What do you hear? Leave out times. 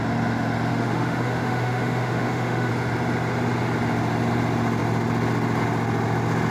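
Diesel engine of a loaded Mitsubishi Fuso dump truck pulling slowly uphill at a steady, unchanging pitch, growing steadily louder as it approaches.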